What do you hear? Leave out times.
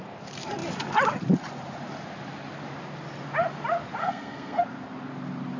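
German shepherd barking.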